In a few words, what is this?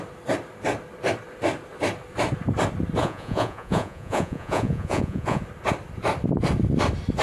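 steam locomotive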